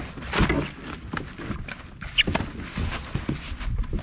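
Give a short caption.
A halibut and a landing net being worked on a kayak: irregular knocks, thumps and rattles as the fish, the net's frame and the gear hit the kayak's hull.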